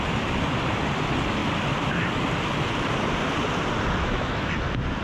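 Fast mountain stream rushing over rocks, a loud, steady sound of white water.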